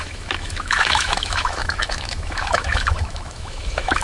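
Hands sloshing and splashing through shallow muddy water as they grope in the mud, in irregular bursts, with a louder splash near the end as a snakehead fish is seized.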